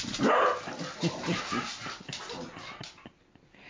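A dog's loud bark about half a second in, then softer excited dog whimpering that fades.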